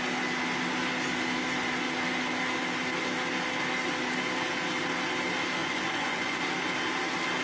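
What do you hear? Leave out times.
Countertop blender running steadily as it blends a fruit smoothie with ice and water. It makes an even motor whine that holds one pitch.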